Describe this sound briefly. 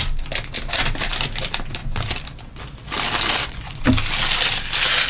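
Foil wrapper of a trading card pack being torn open and crinkled by hand, in several crackling spells with sharp clicks and taps between them.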